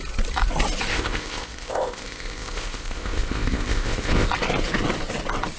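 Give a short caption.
Enduro mountain bike riding down a dirt forest singletrack: tyres rolling over earth and leaves, with frequent short knocks and rattles from the bike over bumps and a low wind rumble on the microphone.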